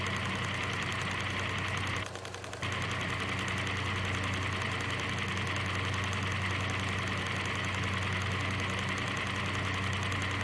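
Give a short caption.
Loud, steady machine-like drone.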